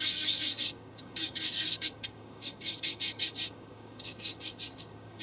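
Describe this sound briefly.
Serio electric nail drill with a thin bit grinding the cuticle and hardened skin along a toenail, a high-pitched buzzing rasp that comes in a string of short bursts with brief gaps as the bit touches and lifts off.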